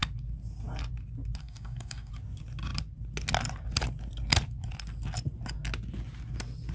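Irregular light clicks, taps and rustles of small toys being handled close to the microphone, with a couple of sharper clicks about three and four seconds in, over a low steady hum.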